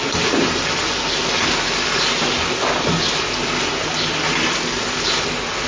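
Okra and tomato masala sizzling steadily in oil in a wok while it is stirred, with a few faint scrapes of the stirring implement against the pan.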